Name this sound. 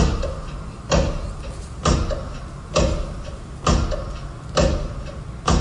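ticking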